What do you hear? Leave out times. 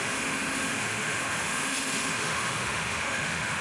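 Hydraulic excavator's diesel engine running steadily under working load while its DAEMO demolition pulverizer crushes brick walls. Brief cracks of breaking masonry stand out a few times.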